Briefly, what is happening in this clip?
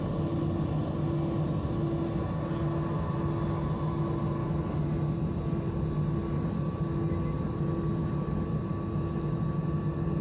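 Airbus A320 heard from inside the cabin as it slows after touchdown.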